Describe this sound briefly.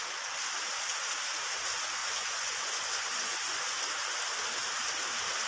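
Heavy rain falling steadily, splashing on concrete paving and a wet road.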